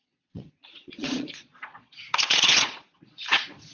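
Pages of a small paperback being leafed through: a series of paper rustles, the longest and loudest about two and a half seconds in.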